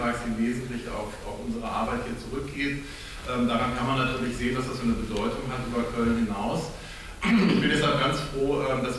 Altstadt-Nord, Köln, Deutschland - cologne, filmforum, cinema
Inside the cinema room of the Filmforum at the Museum Ludwig during the public presentation of the "Urbaner Kongress". The sound of an amplified speech here held by Markus Ambacher in the well carpeted and acoustically damped room atmosphere.
soundmap nrw - social ambiences, art places and topographic field recordings
29 June 2013, 15:20